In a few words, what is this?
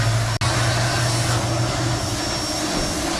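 motor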